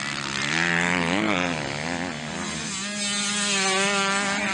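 Motocross bike engine revving up and down several times through a corner, then holding a steady high pitch under hard acceleration as it passes close.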